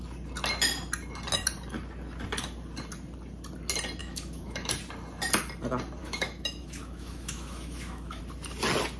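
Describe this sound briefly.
Chopsticks and a spoon tapping and clinking against ceramic bowls and a plate in scattered light clicks, with some chewing.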